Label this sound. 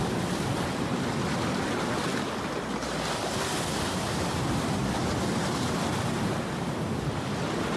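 ocean waves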